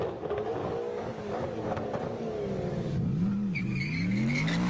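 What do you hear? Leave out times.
McLaren P1's twin-turbo V8 idling steadily.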